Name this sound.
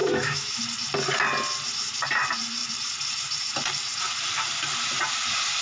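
frying food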